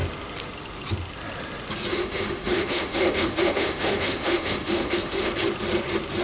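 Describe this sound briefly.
600-grit sandpaper rubbed back and forth by hand against the steel throat and feed ramp of a .45 1911 barrel in quick, rasping strokes, polishing out tool marks and scratches.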